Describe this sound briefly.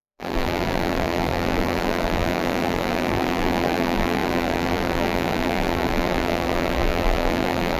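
Steady rushing of muddy floodwater flowing over and along a dirt road.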